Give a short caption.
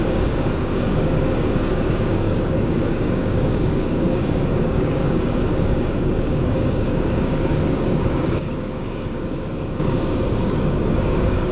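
Embraer E190 airliner's jet turbines running with a steady whine while it is pushed back by a tug.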